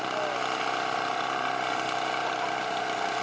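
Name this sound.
model airplane engine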